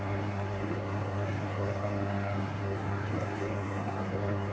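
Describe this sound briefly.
Homogenizing emulsifying mixer running: a loud, steady electric-motor hum under an even mechanical whir.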